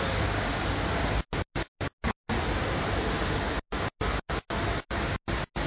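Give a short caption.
Steady loud hiss of broad noise that keeps cutting out to dead silence.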